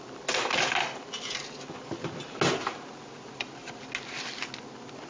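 Clatter of a ceramic plate being handled on a counter: three quick knocks in the first second, the loudest clack about two and a half seconds in, then a few lighter taps.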